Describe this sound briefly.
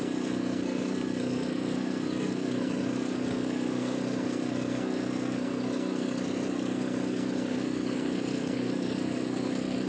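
Boat engine of a small outrigger boat running steadily.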